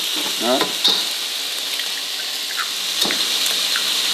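Food sizzling steadily as it fries in a wok, with a utensil stirring and clicking against the pan now and then.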